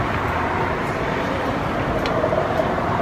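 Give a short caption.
Steady outdoor road-traffic noise.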